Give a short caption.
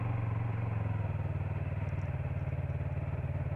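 Yamaha MT-03 motorcycle's parallel-twin engine running at low revs as the bike moves slowly.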